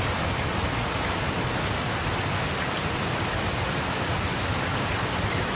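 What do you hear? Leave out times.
Very heavy typhoon rain falling steadily: an even hiss of downpour on wet roofs, pavement and balcony, with scattered faint drop ticks.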